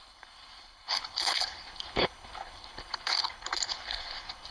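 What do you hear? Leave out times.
Porous, honeycombed spring ice at the river's edge being broken off by hand.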